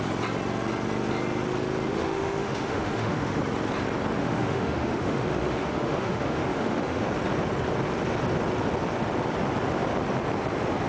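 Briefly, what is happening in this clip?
2012 Harley-Davidson Ultra Classic's V-twin engine running on the move, under a heavy rush of wind noise.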